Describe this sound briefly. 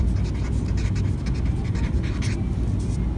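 Felt-tip marker writing on paper: a run of short, faint scratching strokes as words are written out.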